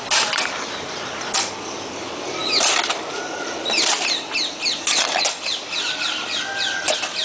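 Hand digging tools, a hoe and a shovel, chopping and scraping into dry, packed earth. The sharp strikes come irregularly, about once a second.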